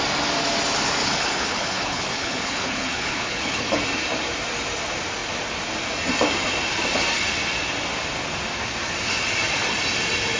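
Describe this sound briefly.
Deutsche Bahn Intercity passenger coaches rolling past as the train pulls out of the station: steady rumble of steel wheels on the rails, with a few sharp clicks over rail joints and some thin squealing tones from the wheels.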